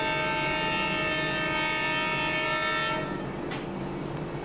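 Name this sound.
train horn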